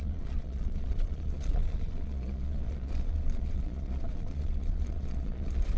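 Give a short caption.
Steady low rumble of a car driving over a gravel road, heard from inside the cabin.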